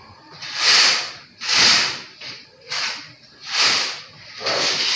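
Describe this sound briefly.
Rail-mounted mosquito net being drawn along its ceiling track.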